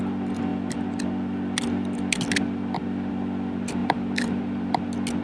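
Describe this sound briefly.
Scattered light clicks and taps of a laptop's keys and trackpad, irregular and in small clusters, over a steady low hum.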